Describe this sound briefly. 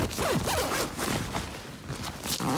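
Zipper on a nylon bivy sack being pulled in several strokes, with the fabric rustling.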